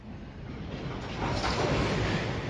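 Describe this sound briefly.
Train running close by: a deep rumble under a steady high whine that slowly falls in pitch.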